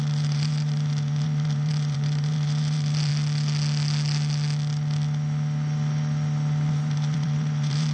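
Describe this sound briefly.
A small engine powering a hang glider drones steadily at one pitch under power while climbing, with wind hissing and buffeting over the microphone in gusts.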